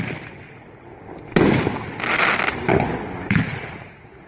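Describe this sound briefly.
World Class 'Future Warrior' 500-gram consumer firework cake firing one shot at a time.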